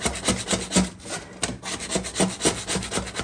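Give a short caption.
A razor blade scraping old friction material off a steel automatic-transmission clutch plate, in quick repeated strokes as the lining chips away down to bare metal.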